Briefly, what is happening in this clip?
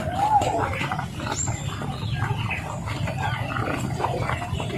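A flock of game chickens clucking faintly while feeding on grain, with scattered soft ticks from their beaks pecking at the grain on feed sacks.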